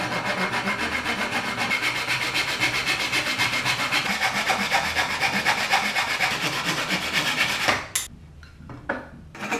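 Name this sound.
hand saw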